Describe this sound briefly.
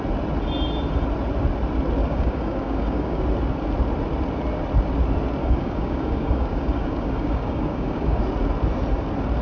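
Steady low rumble of background machinery running without a break.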